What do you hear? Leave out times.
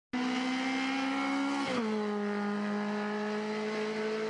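Hillclimb race cars, small Simca 1000-type saloons, accelerating hard uphill. In each of three short runs the engine note climbs through the revs and drops sharply at the gear changes.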